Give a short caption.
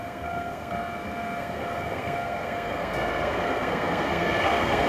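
A Hankyu Kyoto Line electric train passes over a level crossing.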